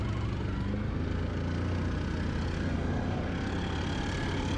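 Can-Am ATV engine running steadily while the quad rides along a dirt trail.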